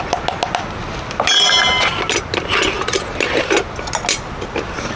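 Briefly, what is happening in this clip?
Aluminium stovetop moka pot being filled and assembled: a quick run of light clicks.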